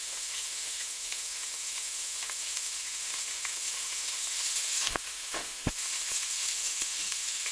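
Hot oil and ghee sizzling in an aluminium pressure cooker as sliced onions are tipped in from a steel bowl. The steady hiss drops off suddenly about four and a half seconds in, followed by a few sharp knocks as the bowl taps the cooker's rim, then lighter crackling.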